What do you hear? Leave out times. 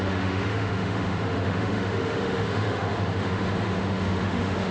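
Farm stock diesel tractor engine running steadily under heavy load while pulling the weight-transfer sled at a governed slow speed.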